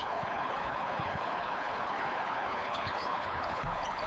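Steady arena crowd noise, with a basketball bouncing a few times on the hardwood as the shooter dribbles at the free-throw line.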